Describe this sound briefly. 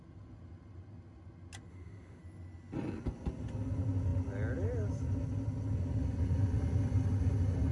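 Trane XV80 gas furnace: the draft inducer runs with a low rumble.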